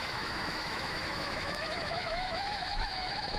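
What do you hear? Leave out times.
Drive motor and gears of an RC rover truck whining as it drives.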